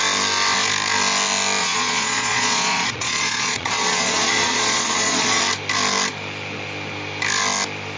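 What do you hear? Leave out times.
Electric bench grinder running with a steady hum while a wooden knife handle is pressed against its abrasive wheel to round it off.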